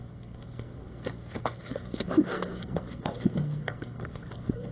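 Running footsteps on asphalt: a string of irregular sharp steps from about a second in, the loudest about halfway through, over a low steady hum.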